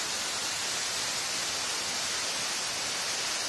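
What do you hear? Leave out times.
Waterfall and fast mountain stream: a steady rush of white water pouring over rocks.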